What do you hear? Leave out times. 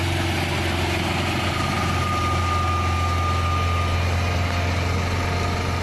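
Farm tractor's diesel engine running steadily as it pulls a rotating disc bund former through a flooded rice paddy, with a faint high whine that comes and goes.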